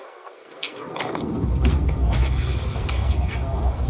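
Close-miked biting and chewing of a mouthful of food. A few crisp clicks come about a second in, then continuous chewing noise.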